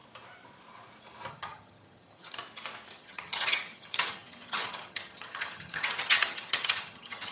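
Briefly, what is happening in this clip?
Small plastic clicks and rustling as a laptop's keyboard and touchpad ribbon-cable connectors are unlatched and the loose top case is handled.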